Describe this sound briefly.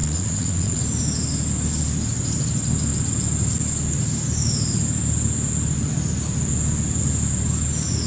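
Insects chirring in one steady high-pitched tone.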